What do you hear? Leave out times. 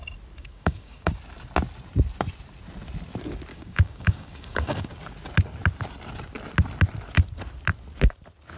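A hand tool chipping at a stone: sharp, separate taps and knocks at an uneven pace.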